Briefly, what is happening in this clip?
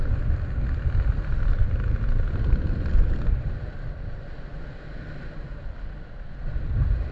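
Wind buffeting the microphone of a skydiver's camera during descent under an open parachute.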